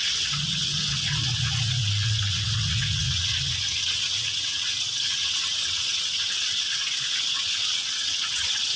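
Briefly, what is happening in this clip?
Chicken pieces deep-frying in a wok of hot oil, with a steady hiss of sizzling oil.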